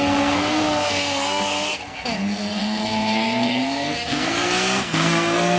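BMW E36 3 Series rally car at full throttle on a loose gravel stage, its engine note climbing and dropping back at gear changes about two seconds in, near five seconds and near the end. A steady hiss of tyres and gravel runs under the engine.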